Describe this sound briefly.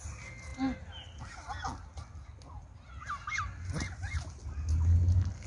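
A few scattered short calls from Canada geese over a steady low rumble of wind.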